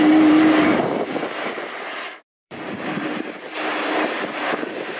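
Jet engines of a taxiing Airbus A330 airliner running at idle: a steady rushing noise with a held hum. The sound grows quieter after about a second and cuts out completely for an instant about halfway through before resuming.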